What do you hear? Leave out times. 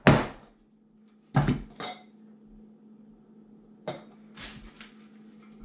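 Claw hammer knocking on a wooden block that presses a tin can down, seating the parts of a homemade alcohol stove.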